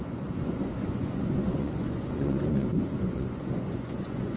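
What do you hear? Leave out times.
Thunder rumbling over steady rain during a thunderstorm.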